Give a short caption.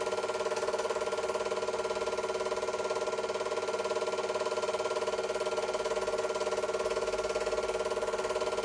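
Super 8 film projector running: a steady mechanical whir and hum with a few fixed tones over a hiss, unchanging throughout.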